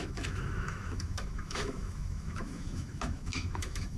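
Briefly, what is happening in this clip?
Carbide hand scraper scraping old valve-cover gasket material off the aluminum head of a Briggs & Stratton V-twin engine: faint, short, irregular scraping strokes, with a few sharper ticks along the way.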